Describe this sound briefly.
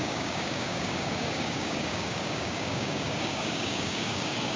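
Steady rushing of the Ouzoud waterfalls.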